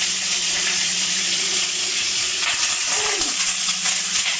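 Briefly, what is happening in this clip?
Chicken pieces sizzling as they fry in hot oil in a nonstick wok, a steady hiss through the whole stretch. Occasional sharp clicks and taps as more pieces are dropped in with metal tongs, over a steady low hum.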